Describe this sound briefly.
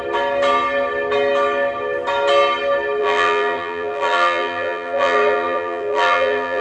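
Two historic church bells, tuned b′ and d″, ringing together in full peal to call to mass. Their strikes come in a steady train, each note ringing on into the next.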